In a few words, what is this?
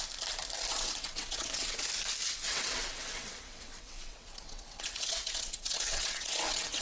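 foil wrapper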